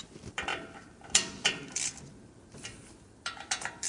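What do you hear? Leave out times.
Metal hand tools and bolts clinking and rattling in short, scattered bursts while a brake backing plate is bolted onto a truck's front spindle.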